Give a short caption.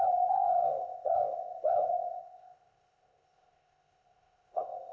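Spotted dove (tekukur) cooing.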